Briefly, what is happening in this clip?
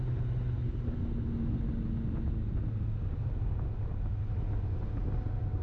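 Motorcycle engine running at a steady low pitch while riding, the pitch rising and falling gently with the throttle, over a constant rush of wind and road noise.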